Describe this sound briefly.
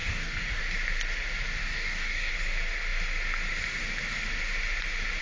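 Kymco Like 125 scooter running slowly on a rain-soaked street: a steady hiss of rain and wet road over a low engine rumble.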